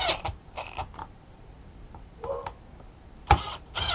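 Cordless drill-driver running in several short bursts, the motor pitch bending up and down, as it drives screws into the chainsaw's plastic starter cover, one screw not going in. A sharp click about three and a half seconds in.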